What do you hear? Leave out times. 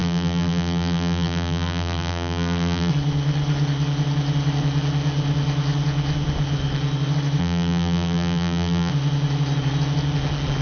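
Tarot 680 Pro hexacopter's six electric motors and propellers running in a steady hover, a loud continuous hum whose pitch shifts slightly now and then as the drone adjusts.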